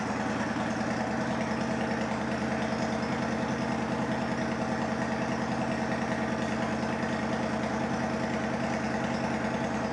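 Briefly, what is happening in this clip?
2006 Kawasaki Vulcan 900 Classic's V-twin engine, through aftermarket Cobra exhaust pipes, just fired up.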